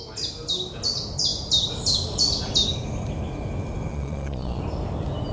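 A songbird singing a run of about nine high, downward-slurred notes, roughly three a second, then falling to fainter calls, over a steady low outdoor rumble. The sound fades in at the start.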